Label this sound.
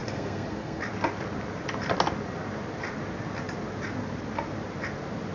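computer keyboard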